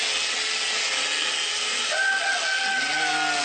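Corded electric sheep shears running steadily through wool. About halfway through, a sheep bleats once, a slightly falling call lasting about two seconds.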